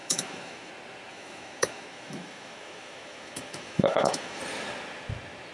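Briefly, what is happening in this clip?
Taps on an iPad's touchscreen while typing on the on-screen keyboard: a few sparse soft clicks.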